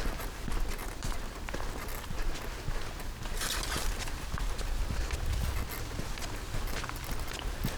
path of seasons, august forest, piramida - walking poem
walking, uttering, almost dark, light rain, drops, squeaking umbrella
Maribor, Slovenia, 12 August 2014, 21:17